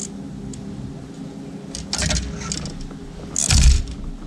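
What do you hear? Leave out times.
Light scrapes and clatter.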